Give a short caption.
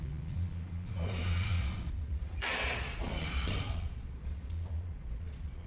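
A man breathing hard through a set of barbell front squats: a long breathy exhale.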